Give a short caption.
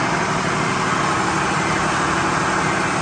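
Marine diesel engines running steadily in a ship's engine room: a loud, even drone with low hum tones that come and go.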